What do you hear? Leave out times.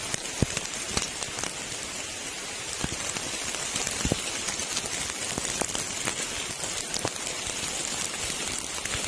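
Steady rain falling, an even hiss with scattered close drop ticks.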